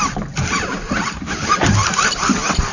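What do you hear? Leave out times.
Fishing reel being cranked to wind in a hooked fish, a low whir with scattered small clicks.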